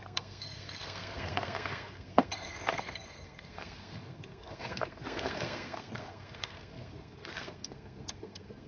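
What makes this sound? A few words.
ratchet wrench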